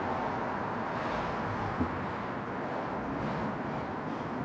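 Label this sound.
spray bottle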